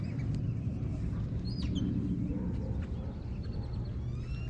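A few short, high bird chirps and rising whistles over a steady low outdoor rumble.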